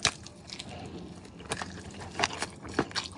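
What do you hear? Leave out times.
Biting and chewing crispy fried chicken wings coated in sauce: a steady run of irregular crunches and mouth clicks.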